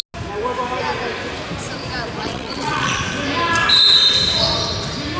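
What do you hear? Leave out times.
A basketball being dribbled on a gym's wooden court during play, with spectators talking in the background.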